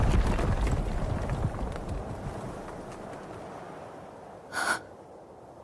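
The deep rumble of a huge explosion dying away steadily over several seconds. A short gasp comes near the end.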